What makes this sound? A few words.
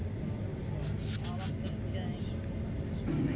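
airliner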